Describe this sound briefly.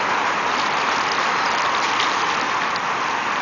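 Steady rushing background noise with scattered light splashes and ticks from Canada geese wading and stepping in shallow water at a gravel edge.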